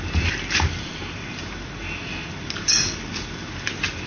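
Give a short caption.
Gloved hands pressing and spreading raw beef mince over an oiled sizzling plate.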